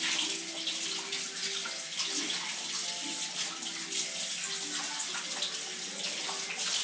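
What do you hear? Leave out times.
Kitchen tap running into a sink, with irregular splashing as a freshly opened rooster gizzard is rinsed clean of grit and gravel under the stream.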